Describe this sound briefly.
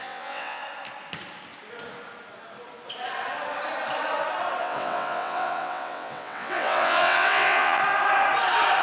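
A futsal ball being struck and bouncing on a wooden hall floor, echoing in a large sports hall, with voices talking and calling out over it.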